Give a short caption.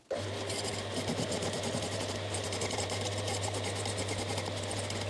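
A few faint knocks.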